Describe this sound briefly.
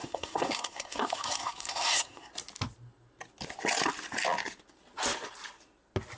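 Baseball-card packs being torn open and the cards handled: crinkly wrapper tearing and rustling in irregular bursts, with short pauses between.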